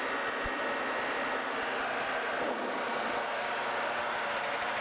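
Steady engine and airflow noise in the cabin of a Diamond DA40 light aircraft in flight, a constant even rushing with a faint steady whine through it.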